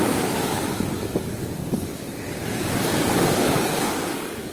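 Small foamy waves of the Sea of Azov washing up a sandy beach and drawing back, the surf swelling about two and a half seconds in, fading, then rising again with the next wave near the end. Wind buffets the microphone throughout.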